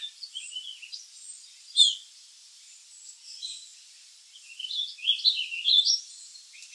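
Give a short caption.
Songbirds calling and chirping in short, high-pitched phrases on and off throughout.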